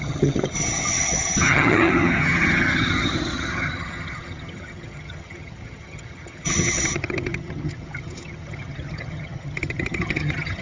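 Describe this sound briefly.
Scuba divers' regulator breathing recorded underwater.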